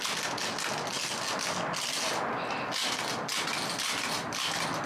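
0.30 g plastic airsoft BBs being thumbed from a loader into an M4 magazine: a run of irregular small clicks and rattles.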